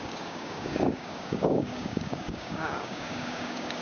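Wind buffeting the microphone in gusts, about a second in and again shortly after, over a steady rush of floodwater pouring across a paved road.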